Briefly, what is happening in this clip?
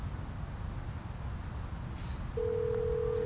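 Telephone ringback tone heard through a phone.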